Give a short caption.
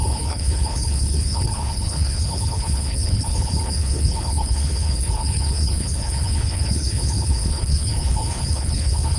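Forest ambience: a steady high insect drone.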